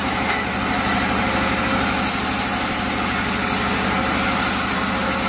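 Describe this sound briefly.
Band sawmill running steadily, its motor humming as the band blade saws through a large burled log.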